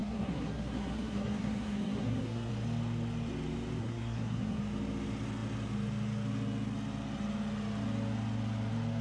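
Scag V-Ride stand-on mower running steadily at cutting speed, engine and blades working through tall grass.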